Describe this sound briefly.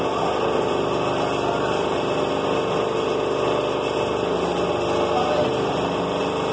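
Steady drone of running machinery, an engine or motor humming at an even pitch with no change.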